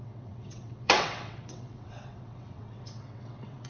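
A single sharp knock about a second in, fading over about half a second, with a few faint clicks and a steady low hum.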